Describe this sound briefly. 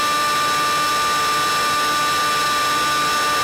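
Bixler 3's electric motor and pusher propeller whining steadily in flight, over a hiss.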